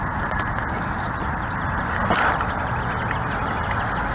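Dry grass rustling and crackling as a hand rummages through a clump, with one louder, brief rustle a little over two seconds in, over a steady hiss.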